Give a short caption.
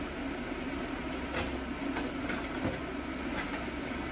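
JCB backhoe loader's diesel engine running steadily while the backhoe bucket digs in broken rock, with irregular knocks and clatters of stone against the steel bucket throughout.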